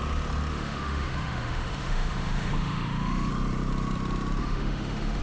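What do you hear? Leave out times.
Wind buffeting the microphone of a handlebar-mounted action camera on a moving bicycle, a steady low rumble with no wind reduction applied.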